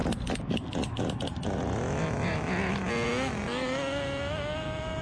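Kyosho FW-06 nitro RC car's .15-size glow engine firing with irregular pops for its first second or so, then running at high revs with a rising whine as the car accelerates away.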